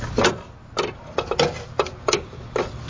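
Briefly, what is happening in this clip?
Hand tools clicking and clanking against metal in irregular clusters while parts are worked loose in a car's engine bay, over a steady low rumble.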